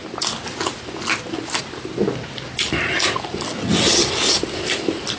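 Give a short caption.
Close-miked chewing and mouth sounds of a person eating rice by hand.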